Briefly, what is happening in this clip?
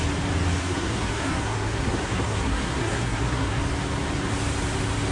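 Steady hum of truck-wash machinery, with a few held tones under a constant hiss.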